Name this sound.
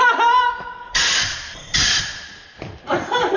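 fire extinguisher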